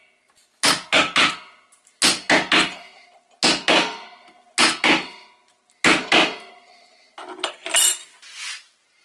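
A meat hammer pounds small pieces of roe deer meat to crush the fibres. The blows come in quick pairs and threes, about one group every second and a half. Near the end come a few lighter knocks and a brief clink.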